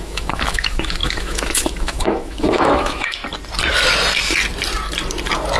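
Close-miked eating sounds of beef bone marrow: wet chewing and smacking with many sharp clicks. In the last couple of seconds a metal knife scrapes marrow out of the bone.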